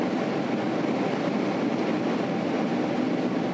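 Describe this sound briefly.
Steady cabin noise inside a Boeing 767-300 airliner climbing after takeoff: an even engine and airflow drone heard from a seat over the wing, with a few faint steady tones running through it.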